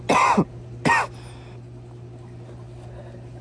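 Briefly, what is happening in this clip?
A man coughing from cannabis joint smoke.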